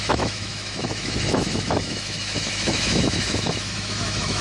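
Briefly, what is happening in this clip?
Fishing boat's engine running with a steady low drone, with scattered knocks and thuds from fish and gear being handled on deck.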